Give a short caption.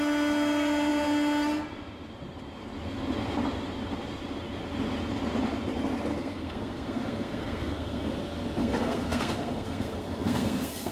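Indian Railways locomotive horn heard from inside the cab.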